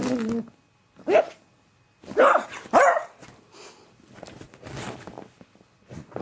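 Dog barking: a short bark about a second in, then two louder barks close together at around two and a half and three seconds, with softer short sounds after.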